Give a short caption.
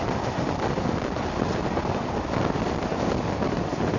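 Steady rush of wind on the microphone over the rumble of a train running at speed, heard from an open carriage window.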